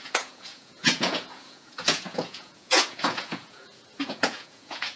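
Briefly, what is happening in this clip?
A string of irregular knocks and clicks, like handling and bumping in a small wooden room.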